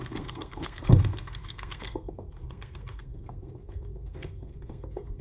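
Eurasian red squirrel gnawing and tearing at a big pine cone, making rapid dry crackling clicks for about two seconds. A dull bump comes about a second in, and fainter scattered clicks follow.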